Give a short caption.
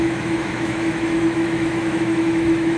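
Steady airliner cabin noise while taxiing: engines at idle and the cabin air system, an even rush with a constant mid-pitched hum.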